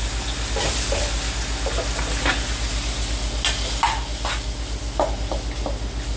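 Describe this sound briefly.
A steady low hum with a fast pulse, over which a few light clinks and knocks of metal pans and lids are heard on an electric stovetop, with a brief faint sizzle.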